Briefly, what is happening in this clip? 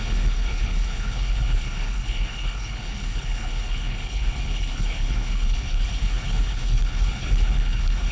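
Motorcycle riding at a steady speed, recorded by a camera mounted on the bike. Wind buffeting on the microphone and the engine's note blend into a loud, steady low rumble.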